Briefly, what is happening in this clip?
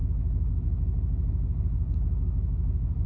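A car engine idling steadily close by: a deep, even rumble.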